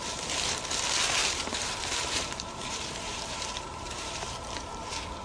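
Dry fallen leaves rustling and crackling, with scattered small clicks, most busily in the first half and thinning out after.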